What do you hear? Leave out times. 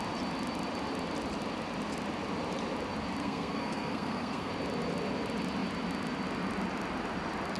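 AKN diesel railcar running on the line.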